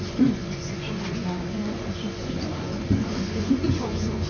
kino 813 - formen der fremdheit
26.01.2009 20:45 filmclub 813 cinema, disruption of the screening of an experimental movie called "formen der fremdheit" by karola schlegelmilch. silence, hum from the speakers, muttering in the audience.